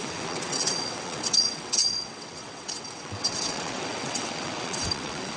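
A few sharp metallic clinks with a short ring, a machete blade striking stones in gravelly ground, the loudest two between one and two seconds in. Under them runs a steady rushing noise.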